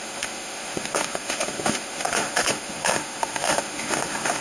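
Light irregular clicks and taps of small plastic toy figures being handled and set down in a plastic toy bed, over a steady hiss.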